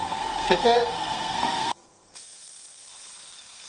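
Gravity-feed automotive spray gun with a 1.5 mm nozzle spraying thinned paint: a steady hiss of air and paint that starts about two and a half seconds in. Before it comes a brief voice sound over a steady hum, then a short break.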